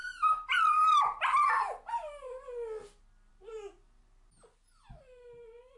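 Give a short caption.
A puppy crying.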